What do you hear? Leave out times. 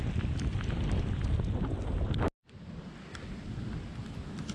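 Wind rushing over the microphone of a bike-mounted camera riding through heavy rain, with scattered sharp ticks of raindrops.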